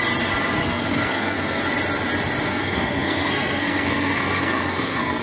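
Kubota DC-93 tracked rice combine harvester crawling up a steep dyke, its diesel engine running under load with the clatter of its track running gear and high steady whining tones. It fades a little near the end as it pulls away.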